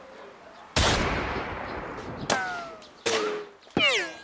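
A gunshot about a second in, its echo fading over about a second and a half. Then come three ricochet whines about three quarters of a second apart, each a quick whistle that falls in pitch.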